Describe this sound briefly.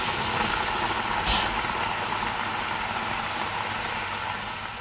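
Freshly pressed rice-flour murukku (thenkuzhal) dough deep-frying in hot oil.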